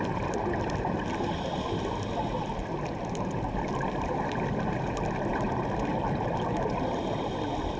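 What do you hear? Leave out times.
Muffled underwater noise picked up by a GoPro in its waterproof housing while scuba diving, with a scuba diver's regulator breathing.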